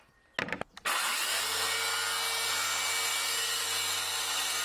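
Battery-powered circular saw on a track-saw rail starting up, ripping along a wooden board at a steady pitch, then winding down near the end after a few clicks at the start. The cut goes through without the motor bogging down.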